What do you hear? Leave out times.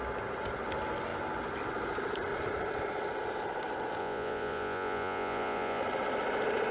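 Large-scale garden-railway model train running on outdoor track. The motor and gears whine steadily and the wheels rattle over the rails.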